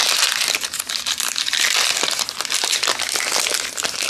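Foil wrapper of a Magic: The Gathering booster pack crinkling as it is torn open by hand. The crackling stops shortly before the end.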